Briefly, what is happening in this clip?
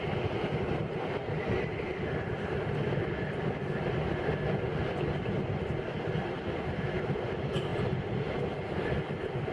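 Steady rumble and rushing noise inside the cabin of a Tokaido Shinkansen bullet train travelling at speed, with a faint steady high whine.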